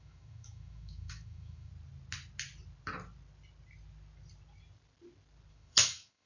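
Plastic K'nex pieces clicking together as they are snapped into place by hand. A run of small clicks comes over a low handling rumble, then one sharp, loud snap about five and a half seconds in.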